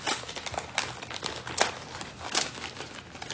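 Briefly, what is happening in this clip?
A folded paper pouch being opened by hand and its contents handled, making a steady run of irregular crinkles and rustles.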